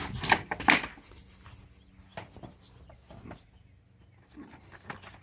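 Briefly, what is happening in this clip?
Scattered knocks and clatter of cedar siding boards being handled and set against a house wall.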